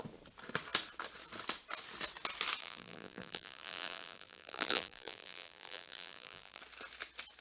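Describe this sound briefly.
Plastic shrink wrap being torn off a cardboard box and crumpled: an irregular run of crinkles, rips and sharp crackles.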